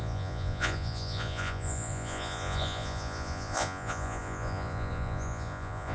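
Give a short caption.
A metal spatula clinking and scraping against a metal cooking pot and a metal serving tray as cooked rice and lamb are dished out, in sharp single clinks.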